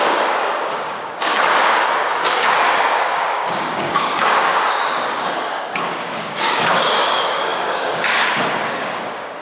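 Squash rally: the ball smacks off racquets and the court walls about every second, each hit echoing in the enclosed court, with short high squeaks from the players' shoes on the wooden floor.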